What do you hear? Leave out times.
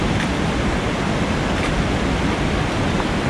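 Fast mountain river rushing steadily, a dense even wash of water noise with no let-up.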